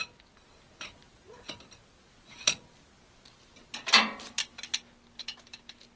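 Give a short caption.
Metal clanks and clicks from a large 1-inch-drive torque wrench being handled and put back together with its ratchet head at a truck wheel's lug nut.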